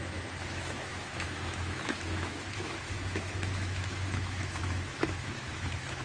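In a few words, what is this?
rain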